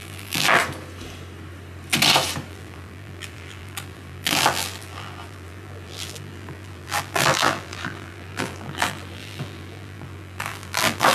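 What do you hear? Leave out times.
Ceramic kitchen knife cutting through onion and green pepper and knocking on the cutting board.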